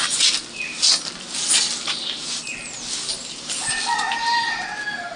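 A rooster crowing faintly, one call about three and a half seconds in that drops in pitch as it ends. Before it come a few short rustles.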